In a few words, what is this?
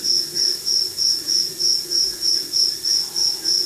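cricket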